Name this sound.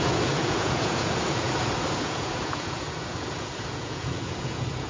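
ocean waves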